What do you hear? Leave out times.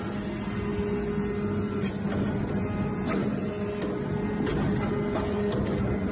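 Hydraulic metal-chip briquetting press running: its hydraulic pump unit hums steadily.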